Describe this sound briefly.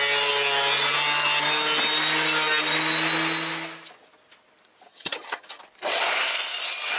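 DeWalt benchtop thickness planer running with a board feeding through.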